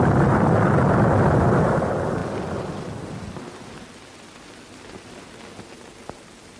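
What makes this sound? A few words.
thunderstorm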